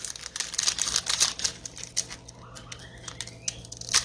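Foil Pokémon booster pack wrapper crinkling and tearing as it is pulled open by hand: a run of small crackles, densest in the first couple of seconds and sparser after.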